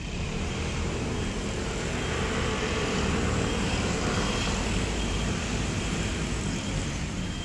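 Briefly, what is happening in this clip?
Road traffic on the adjacent street: a steady low rumble.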